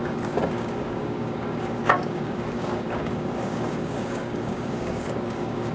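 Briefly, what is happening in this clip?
Honeybee swarm humming steadily, with scattered sharp clicks and knocks.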